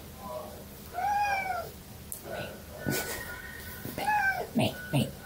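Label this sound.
cat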